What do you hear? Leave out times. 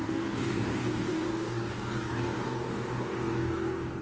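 A small pack of dirt-track classic-car class race cars running at racing speed, their engines revving.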